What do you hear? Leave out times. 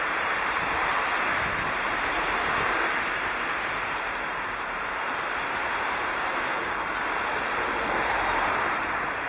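Steady hiss of city road traffic, swelling and fading gently as vehicles pass.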